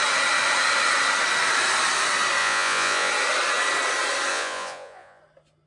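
Hair dryer running on high with the cool setting, a steady loud rush of air with a faint whine. It dies away about four and a half seconds in.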